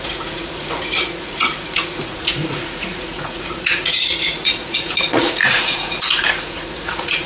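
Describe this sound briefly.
Close-up eating sounds.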